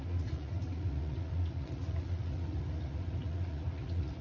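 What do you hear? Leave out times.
Battered chicken pieces deep-frying in a wok of oil over a gas wok burner: a steady low burner rumble under the sizzle and bubbling of the oil.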